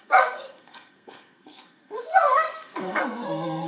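Two corgis play-fighting, giving high yips and thin whines, with a longer, lower cry falling in pitch near the end.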